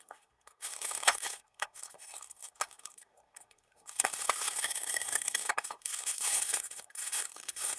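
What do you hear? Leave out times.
Clear plastic piping bag crinkling and rustling in irregular bursts as whipped cream is spooned into it and the filled bag is handled, with short quiet pauses between.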